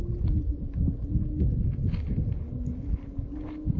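Small scattered clicks and knocks of coral rubble and a plastic colander being worked by hand in shallow tide-pool water, over a low rumble and a faint steady hum.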